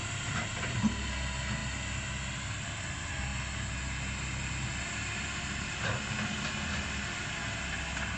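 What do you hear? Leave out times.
Komatsu PC160LC hydraulic excavator's diesel engine running under load as the machine swings and digs, with a steady low rumble and a wavering whine. Several sharp clanks from the bucket and soil stand out.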